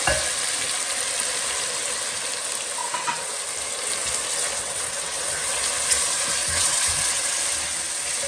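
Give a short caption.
Onion-tomato masala with spices sizzling in hot oil in a glass pot while it is stirred with a wooden spoon: the frying-down (bhuna) stage of chole masala.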